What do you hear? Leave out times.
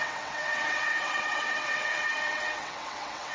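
Electric plunge router cutting an arc through an MDF sheet: a steady high whine over hiss.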